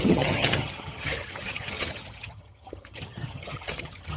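Water and wind noise around a small outrigger fishing boat at sea, with a few knocks in the first second or so; the noise dips briefly about two and a half seconds in.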